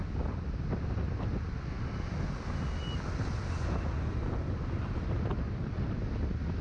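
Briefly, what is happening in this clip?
Wind buffeting a head-mounted action camera's microphone on a moving scooter, a steady loud rumble, with the scooter's engine and surrounding city traffic beneath it.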